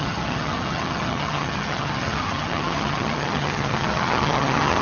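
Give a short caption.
Tram running on its rails: steady wheel-on-rail rolling noise with the hum of the electric traction motors, whose pitch wavers and fades.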